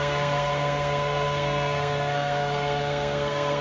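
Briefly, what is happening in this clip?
Vortex truck-mounted water extraction unit running: engine and vacuum blower keep up a loud, steady drone with a constant whine.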